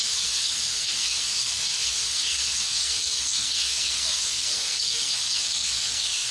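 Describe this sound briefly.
A chorus of small songbirds chirping and twittering, many short overlapping calls coming steadily, with a few louder, nearer chirps standing out.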